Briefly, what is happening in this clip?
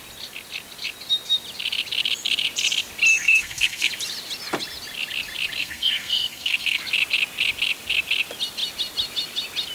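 Small songbirds singing.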